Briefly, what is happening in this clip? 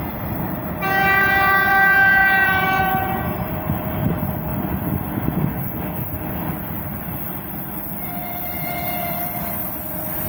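Horn of a pair of 3ES5K 'Ermak' electric freight locomotives.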